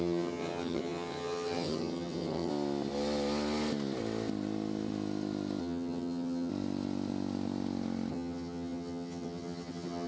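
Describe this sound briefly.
125cc dirt bike engine under way.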